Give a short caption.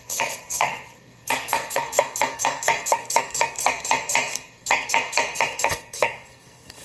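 Knife dicing vegetables on a cutting board.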